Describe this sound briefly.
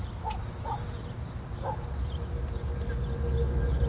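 A low droning swell with a steady held tone grows louder and louder.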